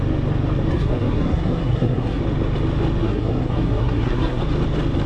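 ATV engine running at a steady, even pitch as the quad is ridden along a grassy track, with no revving or gear changes.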